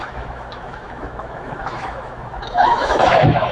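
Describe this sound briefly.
Ice hockey skate blades scraping across the ice in two swells, each ending in a dull thud.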